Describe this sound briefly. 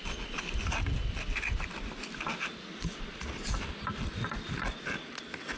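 Irregular clicks, knocks and scraping of a knife working around the inside of a small wooden honey-super frame, cutting out jataí stingless-bee comb.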